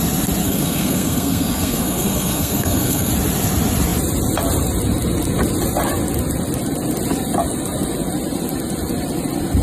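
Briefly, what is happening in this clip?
Rockfish fillets and diced onion sizzling in oil in a frying pan on a camp stove, a steady sizzle with a few light clicks from time to time.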